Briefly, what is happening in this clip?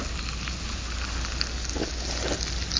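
Flounder, mushrooms and onions frying in hot olive oil in a pan: a faint, steady sizzle with a few small clicks scattered through it.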